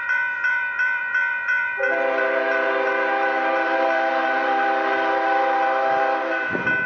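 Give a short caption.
Union Pacific freight locomotive's multi-chime air horn sounding long, long, short, long.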